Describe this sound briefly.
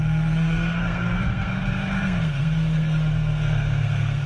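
Kawasaki Versys 1000's inline-four engine running under way.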